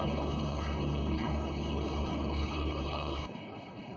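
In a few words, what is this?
train horn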